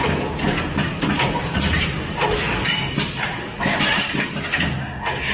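Automatic drill-bit straightening machine running: a rapid, irregular series of mechanical clicks and knocks, with short bursts of hissing air from its pneumatic cylinders.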